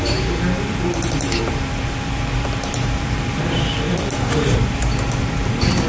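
Computer keyboard and mouse clicks: a handful of sharp key taps and clicks, including a quick run of three or four a little after a second in, over a low steady hum.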